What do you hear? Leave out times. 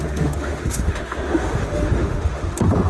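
Kayak paddle strokes splashing in choppy sea water, over a steady low rumble of wind on the microphone.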